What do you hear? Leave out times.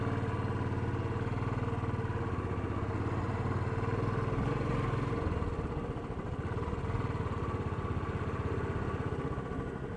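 Royal Enfield Classic 350's single-cylinder engine running while the motorcycle is ridden, its note swelling and easing several times.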